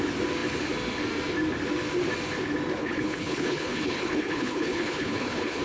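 MakerBot 3D printer printing: its stepper motors whine in a quick run of short tones that keep jumping in pitch as the extruder head moves, over a steady hiss.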